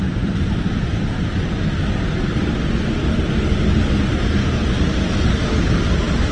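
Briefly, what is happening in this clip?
Outdoor street ambience.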